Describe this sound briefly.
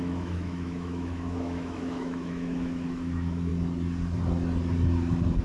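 An engine running steadily with a low, even pitch.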